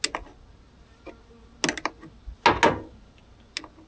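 Adjustable wrench clinking on a battery terminal clamp bolt as it is tightened: scattered metallic clicks, the loudest two close together a little before three seconds in.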